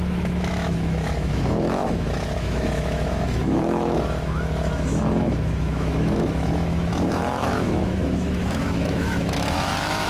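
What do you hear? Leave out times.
ATV and side-by-side engines revving hard as they power through mud, water and sand, the pitch climbing and falling again and again.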